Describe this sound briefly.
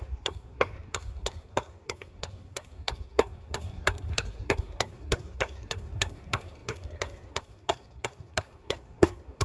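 A hammer cracking hazelnuts one after another as they sit in the hollows of a wooden board.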